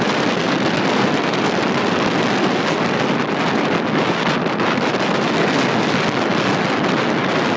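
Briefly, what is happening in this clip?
Steady rush of strong wind blowing on the microphone, mixed with the wash of a choppy sea breaking into whitecaps.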